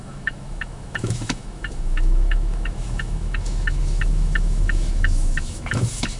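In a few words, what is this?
turn signal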